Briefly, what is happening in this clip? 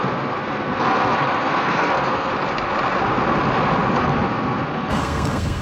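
Heavy rain and strong wind of a thunderstorm, a dense steady noise throughout.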